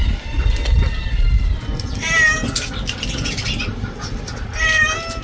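Domestic cat meowing twice, two short calls a few seconds apart.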